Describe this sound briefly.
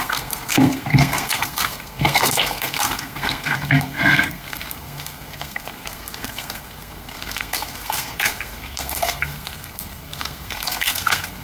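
Glue slime mixed with clay and kinetic sand being squished, stretched and kneaded by hand: irregular sticky clicks and crackles.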